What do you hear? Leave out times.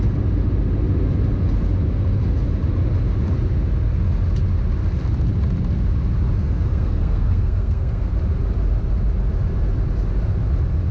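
Steady low rumble inside the cabin of an Airbus A319 rolling on the ground after landing.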